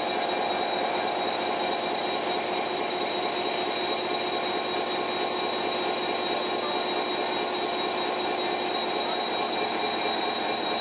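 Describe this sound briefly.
EMD 12-645E3C turbocharged V12 two-stroke diesel running steadily after start-up, with a loud, high turbocharger whine over the engine's drone.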